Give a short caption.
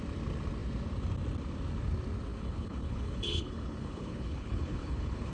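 Motorcycle ride at speed: heavy wind rumble on a helmet-mounted microphone over the bike's engine and surrounding traffic.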